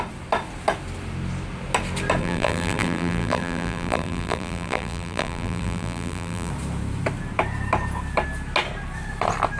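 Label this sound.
rooster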